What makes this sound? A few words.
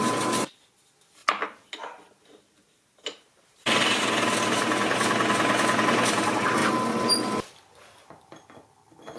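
drill press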